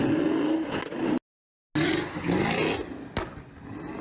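A drifting car's engine revving in rising and falling sweeps. The sound cuts out for about half a second near the middle, then the revving picks up again, with a sharp click near the end.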